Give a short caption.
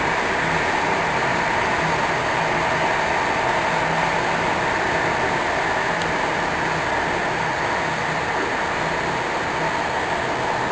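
Steady rolling noise of an InterCity train heard from inside its last carriage, the wheels running on the rails at speed, with a few faint steady tones.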